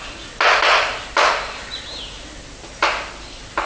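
Chalk writing on a chalkboard: short, quick strokes of chalk against the board, a few together about a second in and a couple more near the end.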